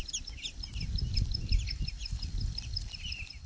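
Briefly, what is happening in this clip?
Chinese blackbird nestlings begging: a dense, continuous stream of rapid high-pitched cheeping.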